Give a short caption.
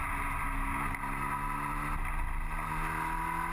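1960 Cooper T-52 Formula Junior's engine at racing speed, heard from the cockpit over wind rush.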